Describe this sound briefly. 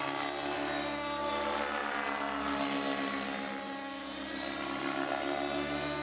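Align T-Rex 700 Nitro radio-controlled helicopter's glow engine and rotor running hard through aerobatics, the engine pitch sweeping up and down with the manoeuvres and sagging briefly a few times.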